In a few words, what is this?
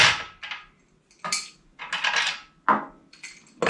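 power tool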